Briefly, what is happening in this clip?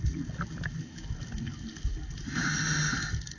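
Scuba diver breathing through a regulator close to the microphone.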